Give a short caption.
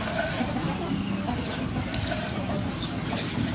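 An insect chirping.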